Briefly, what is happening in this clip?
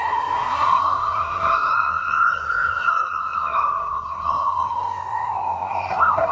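Emergency-vehicle siren escorting a military convoy.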